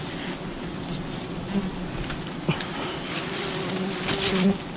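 A swarm of wild honey bees buzzing steadily around their nest while it is being harvested, with a few brief rustles and a thump about four and a half seconds in.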